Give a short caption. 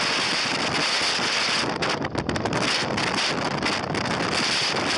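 Steady road and wind noise from a moving vehicle.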